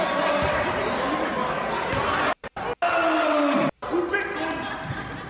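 A basketball bouncing on a gym's hardwood floor, with faint voices echoing in the hall. The sound cuts out completely for short moments a few times around the middle.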